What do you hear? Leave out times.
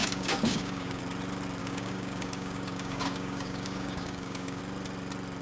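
Toy engine being started.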